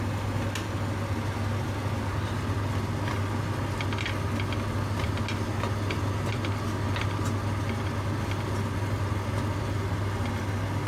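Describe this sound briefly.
Kimchi and onion frying in a nonstick wok over a steady low hum, with scattered light clicks of a wooden spatula against the pan.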